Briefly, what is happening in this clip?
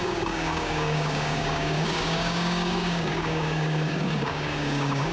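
Motorcycle engine under way, heard from a camera mounted by the rear wheel, over a steady rush of road and wind noise.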